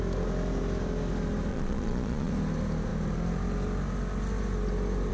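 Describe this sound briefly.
ATV engine running under changing throttle while riding, its pitch rising and falling.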